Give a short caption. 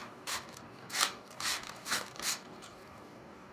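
Flat reed lashing being drawn through the weave and pulled tight around a reed basket rim: short scraping, crackling rustles that come in clusters with pauses between.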